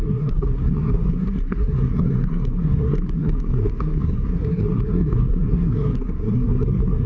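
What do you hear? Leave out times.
A 2008 Sea-Doo RXT personal watercraft's supercharged Rotax 4-TEC four-stroke engine running at a steady cruise, its drone holding an even pitch, under the rush of wind and choppy water.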